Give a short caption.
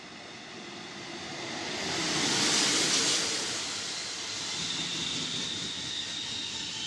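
Trains running through stations.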